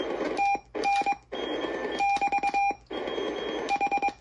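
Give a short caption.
Morse code from the Old Friend QRP CW transceiver through a small external speaker: a steady-pitched tone keyed on and off in dots and dashes over receiver hiss.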